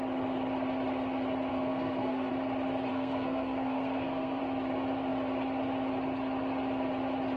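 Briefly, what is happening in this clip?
New Holland FX28 self-propelled forage harvester running steadily as it chops corn.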